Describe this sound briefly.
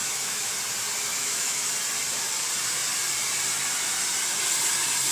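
Handheld hair dryer blowing steadily on wet hair: a continuous rush of air over a faint motor hum, unchanging in level.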